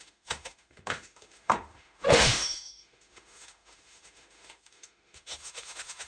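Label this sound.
impact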